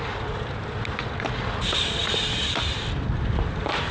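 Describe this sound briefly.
BMX bikes rolling along a concrete path.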